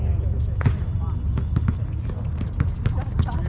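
A basketball bouncing on an outdoor court, with irregular sharp knocks of dribbling and play, the strongest about a second in, near two seconds and near three seconds. Players' voices call out in the background.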